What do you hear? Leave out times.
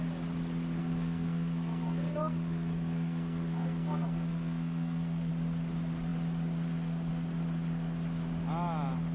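Outboard motor driving a wooden dugout canoe at a steady cruise: an even, unchanging drone, with water rushing at the bow.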